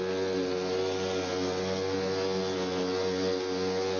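Milwaukee M18 FUEL 21-inch cordless lawn mower running, its blade spinning as it cuts thick grass and throws it out of the side discharge chute: a steady, even hum.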